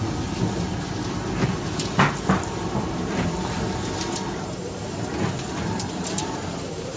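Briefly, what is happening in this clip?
Corrugated roof-sheet roll forming machine running, its rollers pressing colour-coated steel sheet into corrugations: a steady low drone.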